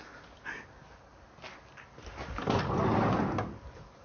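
A Hyundai Starex van's sliding side door unlatching with a sharp click and rolling along its track for about a second.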